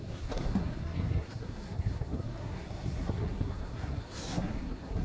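Wind rumbling on the on-board camera microphone of a mountain bike riding a muddy dirt trail, with frequent short knocks and rattles from the bike and its tyres over the ground.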